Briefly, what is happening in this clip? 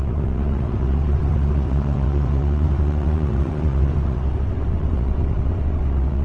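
Volvo bus engine running under way, heard from on board over steady road noise.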